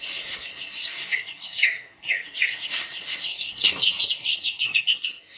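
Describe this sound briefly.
A group of Aseel chicks peeping continuously in a dense chorus of rapid, high cheeps, with low thumps every so often.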